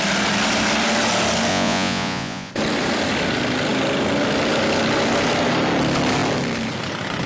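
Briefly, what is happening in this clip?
Racing riding lawnmower engines running loud, their pitch rising and falling as they rev.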